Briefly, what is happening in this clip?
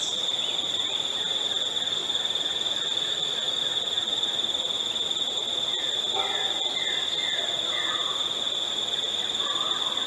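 Birds calling in short repeated series of notes.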